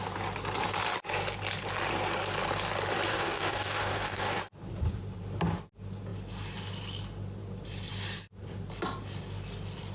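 Breakfast being made in a ceramic bowl: a few seconds of steady pouring rustle into the bowl, then a sharp knock around the middle and a lighter clink of a spoon against the bowl near the end, over a low steady hum.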